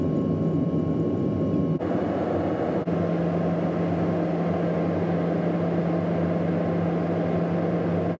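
Steady airliner cabin noise: the drone of the jet engines and rushing airflow heard from inside the cabin, with a low steady hum under it. The sound changes abruptly twice early on and drops out briefly near the end, where the clips are cut together.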